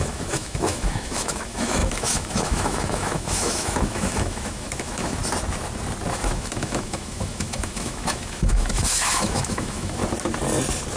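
Hands handling and pressing a wall panel against the van's side wall: faint rustling, taps and small clicks, with one thump about eight and a half seconds in followed by a short scraping rustle.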